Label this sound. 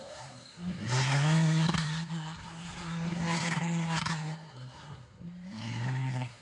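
off-road vehicle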